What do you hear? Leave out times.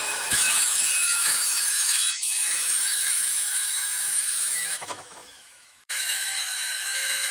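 Electric circular saw cutting through green bamboo poles in three long cuts.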